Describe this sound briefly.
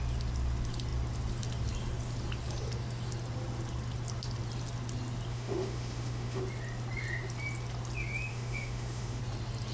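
Birds chirping in short, scattered calls over a steady wash of running water and a low steady hum.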